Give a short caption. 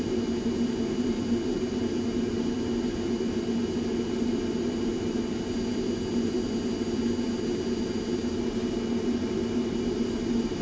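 Steady machine whir with a low hum and faint, steady high-pitched tones. It starts and stops abruptly at the edits on either side.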